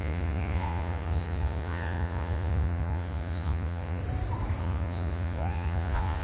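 Forest ambience: birds giving many short, high, rising chirps and a few brief lower calls, over a steady high whine and a low rumble.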